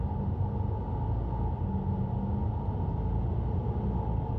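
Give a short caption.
Mercedes-Benz Citaro C2 LE bus heard from its rear seats, its diesel engine and ZF EcoLife automatic gearbox running steadily.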